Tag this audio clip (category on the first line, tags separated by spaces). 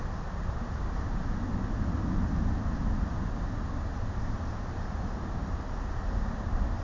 Soundscapes > Nature
soundscape alice-holt-forest nature field-recording phenological-recording